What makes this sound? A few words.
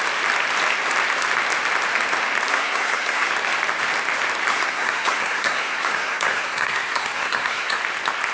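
audience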